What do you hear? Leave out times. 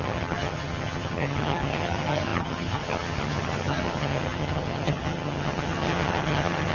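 Whitewater rapids rushing and splashing around the hull of a canoe running through them, with wind buffeting the microphone.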